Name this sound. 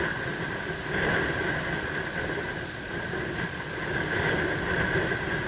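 wind and surf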